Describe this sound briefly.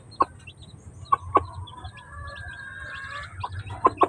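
Domestic hen clucking and chicks peeping around a feed bowl. The calls are mixed with clusters of sharp taps from beaks pecking at the feed and the bowl.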